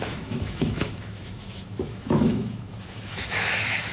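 Light taps and knocks of things handled on a wooden work table, one louder knock a little past two seconds in. Near the end comes a short rustle of paper towel as the table is wiped.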